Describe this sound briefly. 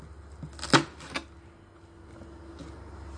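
Paring knife cutting through a red onion and knocking on a plastic cutting board: three sharp knocks.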